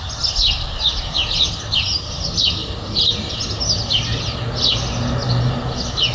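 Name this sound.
bird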